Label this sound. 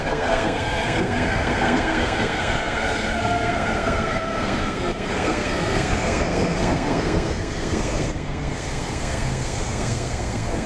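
electric train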